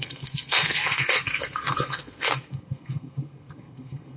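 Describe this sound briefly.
Hockey card packs being torn open and their wrappers crinkled while the cards are handled and shuffled.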